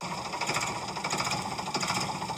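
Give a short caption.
Heavy vehicle engine running.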